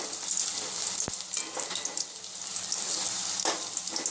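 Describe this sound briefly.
Stuffed kakrol (spiny gourd) sizzling steadily as it shallow-fries in oil in a steel pan. A few sharp clicks come from the spatula against the pan as the pieces are turned.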